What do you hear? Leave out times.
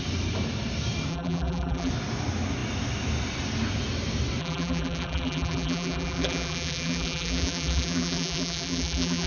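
TIG welding arc at about 105 amps on a steel pipe root pass.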